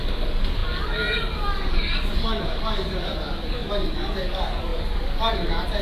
THSR Yunlin Station, Huwei Township - Close the door
Close the door, Traffic sound, Outside the station, Very much docked vehicles
31 January, 11:03